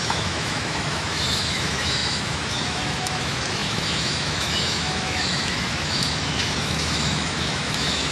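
Steady hissing background noise with a short, high chirp repeating about once a second and a few faint short whistled tones.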